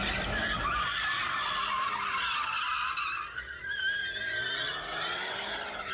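A car spinning its tires: loud tire screech over an engine revving, its pitch rising several times, until it drops away near the end.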